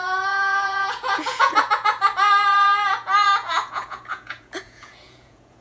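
A girl's high voice holding a long, loud note, a few short syllables, then a second held note, breaking into laughter near the middle before dying away.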